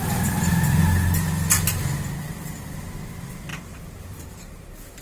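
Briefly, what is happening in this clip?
Scattered light metallic clicks and clinks as a screwdriver and screws are handled against the folding table's steel frame.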